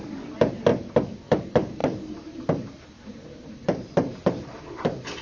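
A pen tapping and knocking on the glass of an interactive touchscreen display during handwriting: an irregular run of sharp taps, two or three a second, with a pause about two and a half seconds in.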